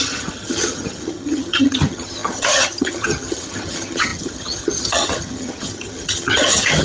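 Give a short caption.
Close-up eating sounds: a man chewing and smacking his lips, with his fingers mixing rice and curry on a metal plate, in irregular short wet clicks and scrapes.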